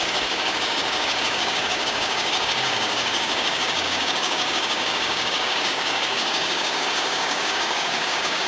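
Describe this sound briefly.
Model trains running on the layout's track: a steady whir of the electric motors and a rapid rattle of wheels on the rails.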